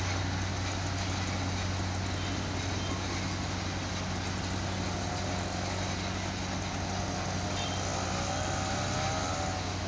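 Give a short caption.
Truck-mounted spray-injection pothole-patching machine running steadily: a constant low engine hum under an even rushing hiss of air and material jetting from the hand-held spray lance.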